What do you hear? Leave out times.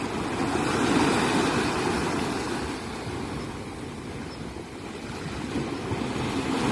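Small waves breaking and washing up a sandy beach among boulders.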